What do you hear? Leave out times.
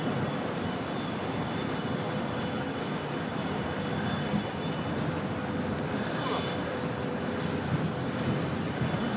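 Steady background rumble of distant traffic, with a faint steady hum underneath.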